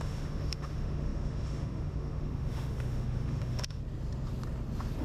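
A steady low engine hum, with a few brief light clicks over it.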